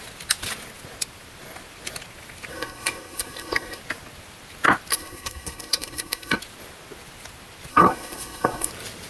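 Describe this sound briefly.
Small carburetor parts being handled and taken apart by hand: scattered light clicks and taps of metal and plastic pieces, with a few louder knocks.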